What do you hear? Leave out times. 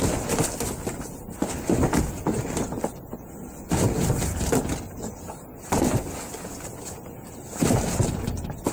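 Hands and forearms striking and brushing against a homemade, duct-tape-wrapped Wing Chun dummy.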